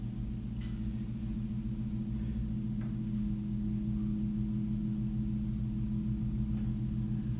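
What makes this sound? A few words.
hum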